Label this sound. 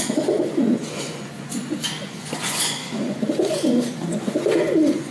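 pigeon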